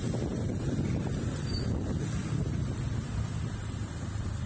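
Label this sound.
motorcycle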